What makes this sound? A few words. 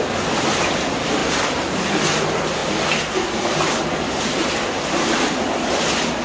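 footsteps in water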